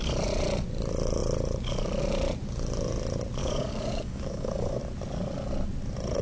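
Domestic cat purring steadily, the purr pausing briefly about once a second.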